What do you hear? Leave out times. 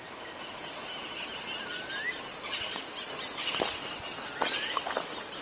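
Steady high-pitched drone of insects.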